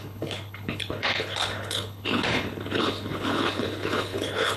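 Crisp prawn cracker being bitten and crunched in the mouth: a run of irregular crackling crunches, one louder about halfway through.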